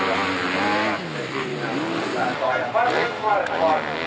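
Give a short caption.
Enduro motorcycle engines revving hard, their pitch rising and falling again and again as the throttle opens and closes, with more than one bike heard at once.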